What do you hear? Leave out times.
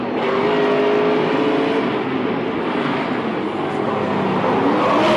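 Stadium Super Trucks' V8 engines running hard as several trucks race past, engine notes rising and falling as they accelerate and lift.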